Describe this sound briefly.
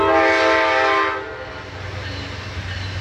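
Amtrak Coast Starlight's diesel locomotive sounding its horn as it approaches.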